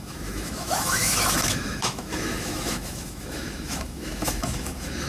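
Nylon paracord sliding through a weave as it is pulled by hand: a soft rasping slide that rises about a second in, followed by a sharp tick, then fainter rubbing and small ticks as the cord is worked.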